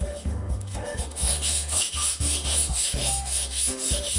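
Kitchen knife blade stroked back and forth on a water-wetted whetstone: a rhythmic scraping of about two and a half strokes a second, starting about a second in.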